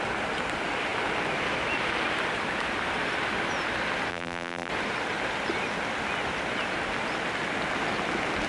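Steady hiss of light rain and sea on an open coast, with a few faint, short bird calls.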